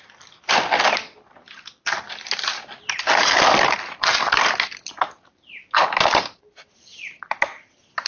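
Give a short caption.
Baby long-tailed macaque crying: a run of short, falling squeaks.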